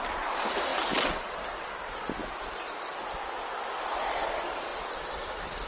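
Steady outdoor background hiss, with one sharp click about a second in and a few faint ticks later.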